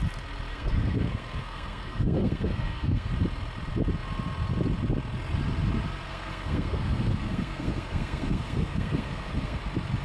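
Farm tractor engine running steadily as the tractor drives slowly, partly covered by irregular low gusts of wind buffeting the microphone.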